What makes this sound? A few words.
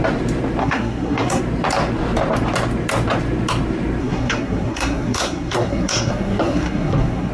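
slime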